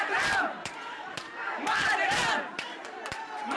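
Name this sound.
crowd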